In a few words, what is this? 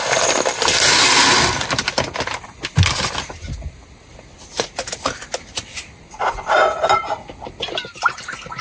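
pouring rice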